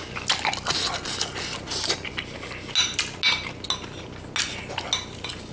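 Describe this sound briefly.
Close-miked chewing and biting of kimchi and bulgogi fried rice, with sharp clicks of chopsticks against the pan.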